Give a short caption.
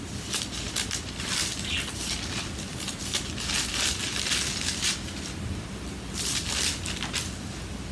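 Thin Bible pages being leafed through by hand: faint, irregular rustles and flicks of paper as pages are turned one after another.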